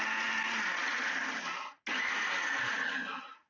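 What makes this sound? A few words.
blender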